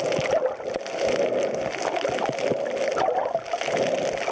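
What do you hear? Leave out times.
Water gurgling and sloshing around an underwater camera, with fine crackling throughout.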